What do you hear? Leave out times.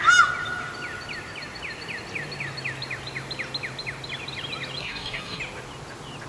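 Birds calling.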